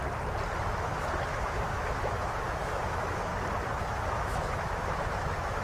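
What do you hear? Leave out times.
Shallow river water running steadily over stones close to the microphone, an even rushing with no change in level.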